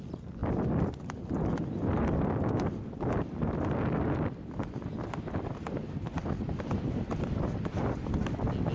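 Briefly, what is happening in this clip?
A horse's hoofbeats on grass at cross-country pace, picked up by a helmet camera on the rider, over a steady low rumble.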